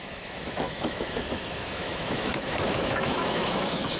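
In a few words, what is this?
steam train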